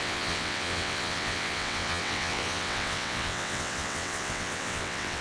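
Spring-fed creek cascading down a rocky waterfall: a steady rush of falling water.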